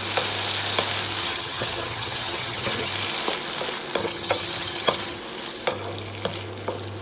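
Fried prawns sizzling in a wok of chilli-garlic sauce while a spatula stirs them, with irregular taps and scrapes of the spatula on the pan. The sizzle grows quieter toward the end.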